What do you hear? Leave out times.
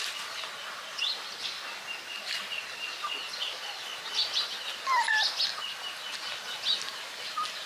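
Puppies whining and squeaking in many short, high-pitched cries.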